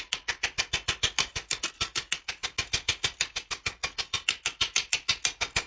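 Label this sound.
forging hammer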